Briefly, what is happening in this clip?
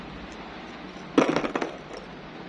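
Small hollow plastic ball-pit balls clattering as they roll and drop into a plastic tub.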